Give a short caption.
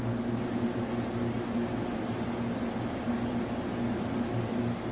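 Large CNC vertical lathe running with a big steel tunnel boring machine sleeve spinning on its table: a steady machine hum with a low drone.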